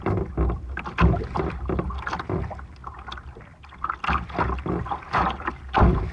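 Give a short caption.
Water splashing and rushing against the hull of a small sailboat under way, in uneven surges, with a steady low rumble of wind on the microphone.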